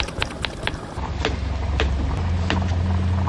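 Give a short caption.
Kitchen knife slicing a Korean zucchini on a wooden cutting board.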